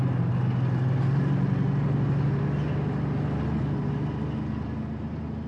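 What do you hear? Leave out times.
Heavy truck engine running steadily in low gear, its pitch shifting a little.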